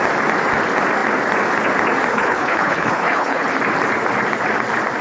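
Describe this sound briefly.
An audience applauding steadily: many hands clapping.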